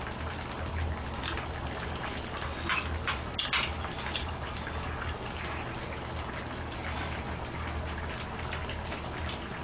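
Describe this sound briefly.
Pork-bone stew bubbling steadily in a pan on a portable gas burner.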